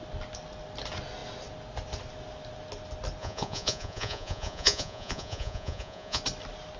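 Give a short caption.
Typing on a computer keyboard: runs of quick key clicks broken by short pauses, over a faint steady hum.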